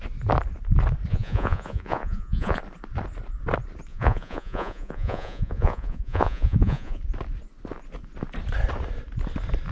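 Footsteps of a person walking on packed snow and ice, about two steps a second.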